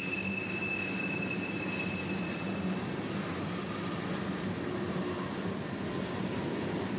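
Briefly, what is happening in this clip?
Freight train of tank cars and covered hoppers rolling past, with a steady rumble of wheels on the rails.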